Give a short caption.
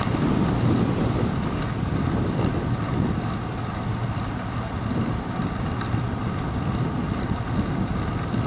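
Steady wind noise on a handlebar-mounted GoPro Hero 2's microphone as a bicycle rides along a wet path, mixed with the bike's rolling and road noise. It rises and falls a little but never stops.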